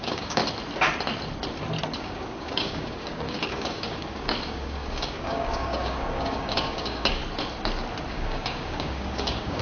Gràcia, Barcelona, Spain - Morning rain, June 25th 2015
Morning rain recorded from a window facing a courtyard using Zoom H2n.